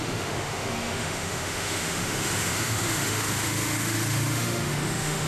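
Low rumble of road traffic, swelling as a vehicle passes a few seconds in, then breaking off for an instant near the end.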